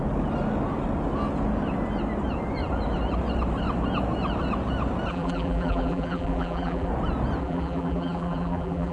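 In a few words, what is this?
birds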